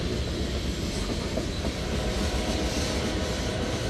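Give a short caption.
Freight cars of a Norfolk Southern manifest train (covered hoppers, tank cars and boxcars) rolling past at close range: a loud, steady rumble and clatter of steel wheels on the rails.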